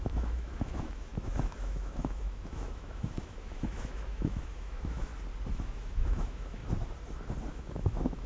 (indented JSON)
{
  "title": "Fuggerstraße, Augsburg, Deutschland - winter speaks königsplatz augsburg",
  "date": "2021-01-17 20:40:00",
  "description": "This recording is from Sunday evening, January 17, shortly before 9 p.m., the closing time of the lockdown crossing the Königsplatz in Augsburg in dense snowfall and about 5-10 cm of wet snow on the ground.",
  "latitude": "48.37",
  "longitude": "10.89",
  "altitude": "494",
  "timezone": "Europe/Berlin"
}